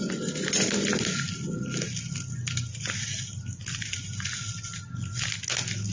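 Plastic sachet of ground black pepper crinkling and rustling as it is squeezed and tipped over a metal spoon, with a few sharp crackles about half a second in and again near the end.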